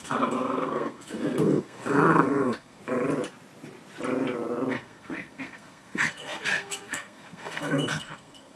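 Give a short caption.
Two small dogs play-fighting, with repeated short growls and scuffling on a fabric dog bed.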